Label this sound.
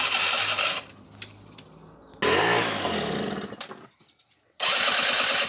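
scooter engine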